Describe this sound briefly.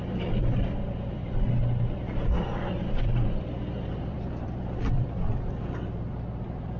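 Semi truck's diesel engine running at low speed, heard from inside the cab.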